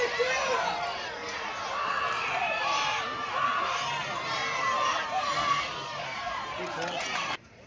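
Crowd of spectators shouting and cheering during a football play, many voices over one another, cutting off suddenly near the end.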